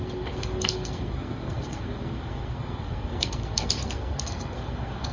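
Pomeranian puppy gnawing at a plastic stroller wheel: faint, irregular clicks of teeth on plastic in small clusters, busiest from about three and a half to four and a half seconds in.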